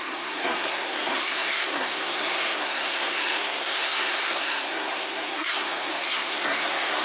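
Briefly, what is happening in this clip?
Minced pork sizzling with a steady hiss in a large aluminium wok, while a metal spatula scrapes and knocks against the pan as it is stirred.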